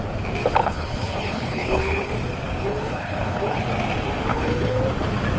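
Electric kick scooter riding slowly along a street: a steady rumble of road and wind, a few sharp clicks about half a second in, and a faint whine that rises in pitch a few times.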